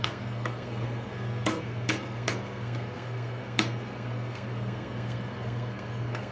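Metal spatulas scraping and tapping on the steel freezing plate of a rolled ice cream machine as the frozen ice cream is spread and scored, giving several sharp clicks at irregular intervals. A steady low hum runs underneath.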